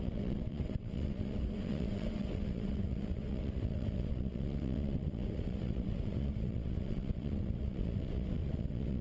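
Personal watercraft (waverunner) engine running steadily at speed, a constant drone, under a heavy rush of wind and water noise.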